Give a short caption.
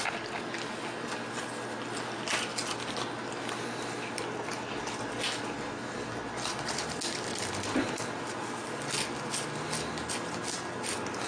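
A cat chewing.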